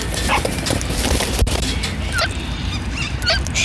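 Short, scattered squawks and calls from a flock of cockatoos and little corellas at close range, with a flurry of wingbeats as a bird takes off near the start.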